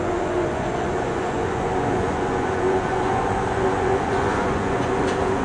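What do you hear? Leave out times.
Nagoya Municipal Subway 3000 series chopper-controlled train running, heard from inside the car.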